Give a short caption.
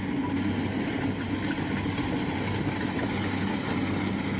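Kubota DC-70 Plus rice combine harvester running steadily under load, its diesel engine a constant low hum over a dense mechanical din.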